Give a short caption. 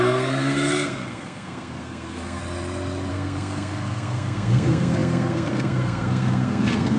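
Porsche 928's V8 accelerating away.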